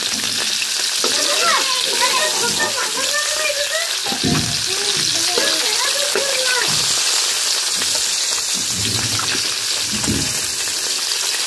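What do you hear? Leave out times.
Pieces of tilapia sizzling steadily as they fry in hot oil in a wok, with a few light taps of the turning tool against the pan.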